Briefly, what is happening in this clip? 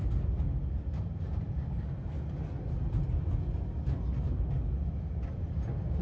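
Container freight train wagons rolling past: a steady low rumble of steel wheels on rail, with scattered clicks of wheels over rail joints.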